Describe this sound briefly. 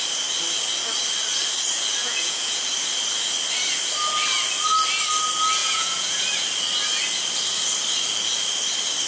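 Rainforest ambience.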